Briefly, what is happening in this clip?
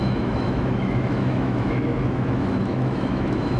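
New York City subway train running in the station: a loud, steady rumble and hum, with faint high wheel squeals now and then.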